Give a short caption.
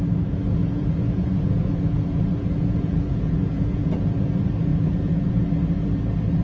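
A steady low mechanical hum with a whir, unchanging throughout: some machine running continuously.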